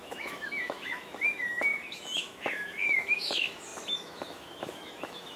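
A songbird singing a quick run of varied, chirping and warbling notes for about three seconds, over steady walking footsteps.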